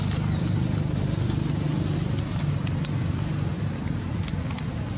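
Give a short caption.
A low, steady engine-like rumble that slowly fades, with light ticks and rustles of a baby macaque walking over dry leaves and gravel.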